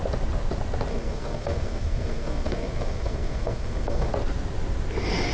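Computer keyboard typing: irregular key clicks as an email address is typed, over a steady background hiss. A brief rushing noise comes near the end.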